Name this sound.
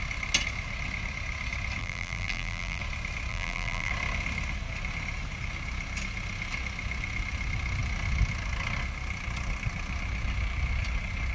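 tractor engine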